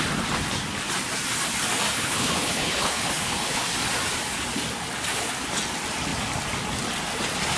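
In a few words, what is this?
rushing water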